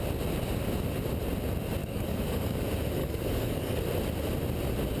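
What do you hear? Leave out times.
Car engine pulling at speed on a race track, with heavy wind and tyre noise. The engine note climbs slowly.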